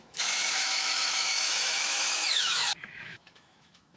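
Miter saw cutting a 3/4-inch MDF strip to length. The motor runs loud and steady for about two and a half seconds, its whine drops in pitch near the end, and the sound cuts off abruptly.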